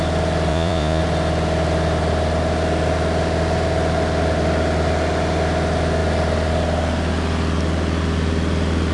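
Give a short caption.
Single-engine light aircraft heard from inside the cockpit: the engine and propeller droning steadily in flight.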